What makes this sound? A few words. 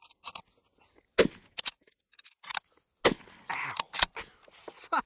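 rifle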